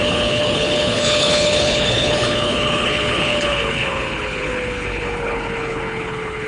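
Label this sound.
table saw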